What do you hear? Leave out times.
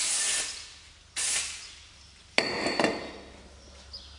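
Aerosol spray can hissing in several short bursts onto a car's rear brake disc hub.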